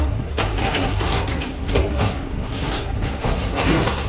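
Pancake batter sizzling as it is poured into a hot, buttered non-stick pan: an uneven hiss with irregular crackles.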